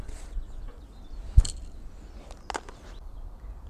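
Fishing tackle being handled: one sharp click about one and a half seconds in and two fainter clicks a second later, over a low wind rumble on the microphone.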